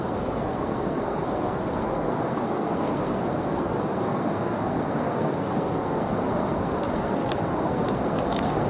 Lithuania, at river Sventoji, cracking of thin ice
thin ice cracking at the river in a windy forest rustle